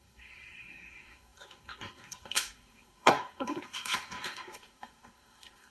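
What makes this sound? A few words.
lighter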